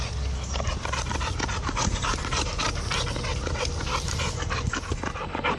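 Renascence Bulldogge panting close by in short, quick breaths, with a brief knock about four and a half seconds in.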